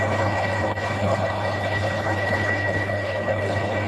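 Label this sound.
machine hum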